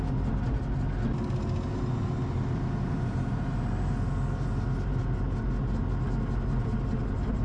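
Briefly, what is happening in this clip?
Skid steer engine running steadily while its bucket spreads and drags fill dirt, with a steady whine over the engine note.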